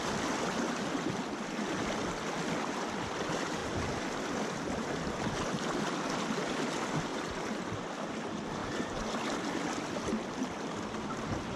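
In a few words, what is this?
river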